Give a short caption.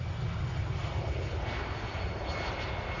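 Airbus A319 twin jet engines at takeoff thrust during the takeoff roll and climb-out.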